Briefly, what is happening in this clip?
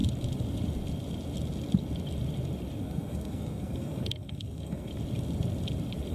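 River current heard through an underwater camera.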